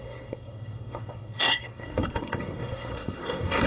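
Handling noise from a phone camera being moved and propped up in a vehicle cab: a sharp clack about one and a half seconds in, then a few light knocks, over a faint steady low hum.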